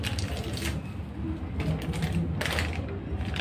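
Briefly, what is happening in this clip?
Scattered short crinkles and rustles of a small instant-coffee sachet being handled, over a faint steady low hum.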